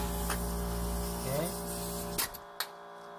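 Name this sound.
impact wrench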